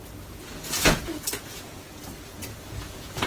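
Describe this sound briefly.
A few light knocks and clatters of groceries and packages being handled on a kitchen counter.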